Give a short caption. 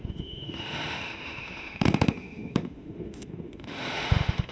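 Fireworks display: sharp bangs of bursting shells at irregular intervals.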